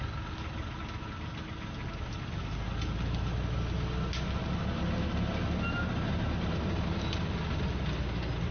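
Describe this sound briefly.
Heavily loaded Thaco Foland truck creeping down a steep dirt track.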